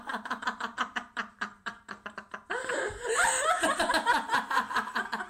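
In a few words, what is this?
laughter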